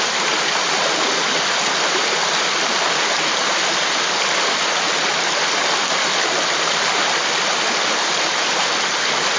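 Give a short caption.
River water running over a shallow stony riffle: a steady, even rushing.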